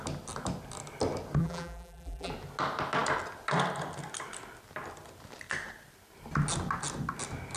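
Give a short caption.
Hand tools on the threaded cable adjustment shafts and jam nuts of a BAL Accu-Slide slide-out mechanism: a wrench and locking pliers clicking and knocking against the metal.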